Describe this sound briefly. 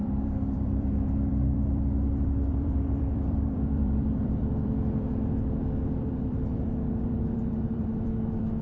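Heavy truck's diesel engine and retarder droning steadily in the cab while holding the truck back on a long downhill, retarder on stage three in eighth gear with no foot brake.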